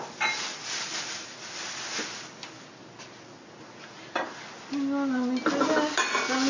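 Glasses and dishes clinking with scattered sharp knocks and rustling as glassware is put away in a kitchen cabinet. From about four and a half seconds in, a person's voice comes in without clear words, with held and bending tones like humming.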